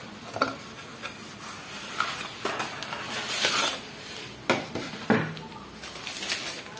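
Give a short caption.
Cardboard and paper packaging handled by gloved hands.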